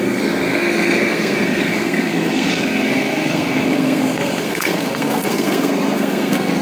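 Steady outdoor background with the low hum of vehicle engines, and one sharp click about four and a half seconds in.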